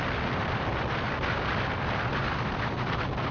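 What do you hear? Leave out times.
Wind rushing and buffeting over the camera microphone of a TVS Ntorq 125 Race XP scooter riding at highway speed, about 85 km/h. It is a loud, steady rush, heaviest in the low end, with the scooter's running and road noise under it.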